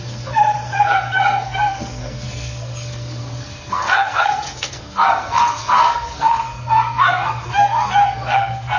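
A dog barking repeatedly: a short burst of barks, then a longer run of quick barks, two to three a second, over a steady low hum.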